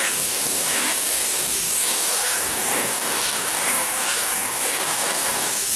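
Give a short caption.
Dry ice blaster firing a steady loud hiss of compressed air and dry ice pellets against a car's exhaust muffler.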